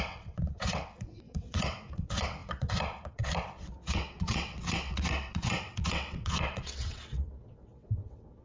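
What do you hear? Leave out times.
Kitchen knife chopping an onion on a wooden cutting board.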